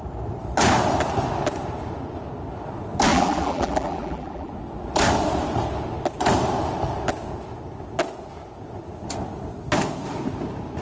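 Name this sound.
fireworks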